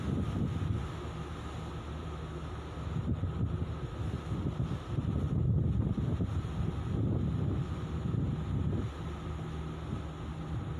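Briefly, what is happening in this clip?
Wind buffeting a phone's microphone, rising and falling in gusts, over a faint steady hum from a large ship's machinery.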